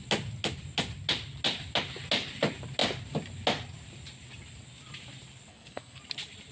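A steady series of sharp knocks, about three a second, stopping about three and a half seconds in; after that only a few faint clicks.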